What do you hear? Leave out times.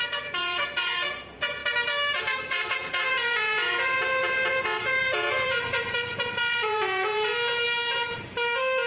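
Basuri telolet horns on buses playing tunes: quick runs of multi-tone horn notes stepping up and down in pitch, over the run of a bus engine.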